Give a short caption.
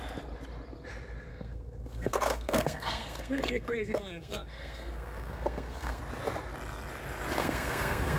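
Skateboard wheels rolling on concrete.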